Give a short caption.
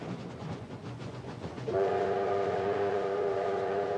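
Whistle of NSW C36 class 4-6-0 steam locomotive 3642 as it sets off.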